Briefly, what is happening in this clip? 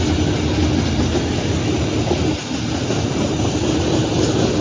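Freight train of autorack and tank cars rolling past: a steady loud rumble of steel wheels on the rails, with a steady hum running underneath.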